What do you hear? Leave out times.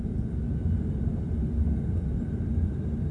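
Jet airliner cabin noise while taxiing.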